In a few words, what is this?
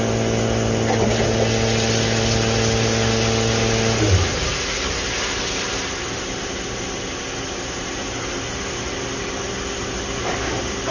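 machine spindle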